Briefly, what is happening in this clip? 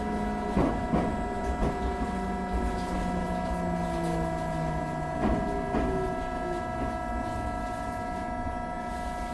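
Tokyo Metro 8000-series armature-chopper train slowing into a station: a steady high whine from the chopper equipment over a motor hum that falls in pitch as the train slows.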